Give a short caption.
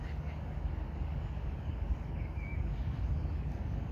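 Outdoor ambience: a low steady rumble with a few short bird calls scattered through it.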